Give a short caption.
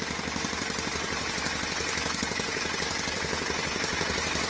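Jackhammer (demolition hammer) running continuously: a rapid, steady machine-gun hammering of the chisel that cuts in suddenly and holds an even rate.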